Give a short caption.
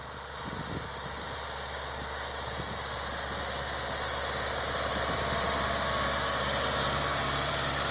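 Farm tractor engine running as it pulls a seed drill.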